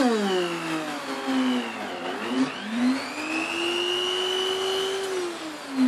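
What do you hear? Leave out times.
Electric drill motor in a homemade wooden lever drill press, boring into wood: its pitch repeatedly sinks as it slows under the load and climbs back as it speeds up again.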